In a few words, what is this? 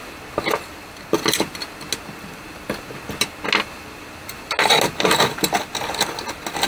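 hand tools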